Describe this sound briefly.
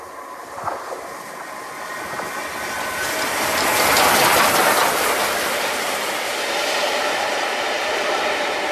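Steam locomotive Scots Guardsman, an LMS Royal Scot class 4-6-0, passing through the station with its train.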